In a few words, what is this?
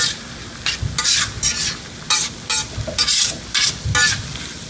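spatula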